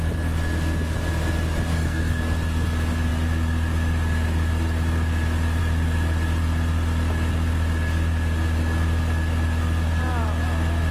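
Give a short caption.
Vehicle engine running steadily at idle.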